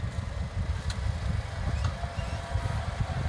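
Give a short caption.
Kubota M7171 tractor's four-cylinder turbodiesel running under a low, uneven rumble.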